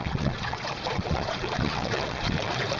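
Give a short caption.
Water splashing and trickling against the hull of a Grumman aluminum sailing canoe moving under sail, with irregular small slaps, and wind buffeting the microphone.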